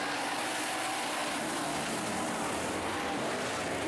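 A pack of IMCA modified dirt-track race cars with V8 engines running together at racing speed. Their exhaust notes blend into one loud, steady drone whose pitch wavers as the cars go around.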